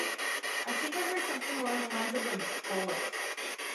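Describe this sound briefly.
A steady hiss with a fast, regular pulse runs through.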